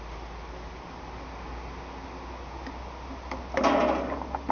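Over a steady low hum, a short burst of rustling and scraping comes about four seconds in, followed by a few light clicks, as cardboard and plastic packaging is handled.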